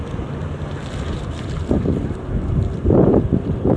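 Outdoor street ambience dominated by wind buffeting the microphone, over a low rumble of vehicles. It swells louder about two seconds in, again around three seconds in and at the end.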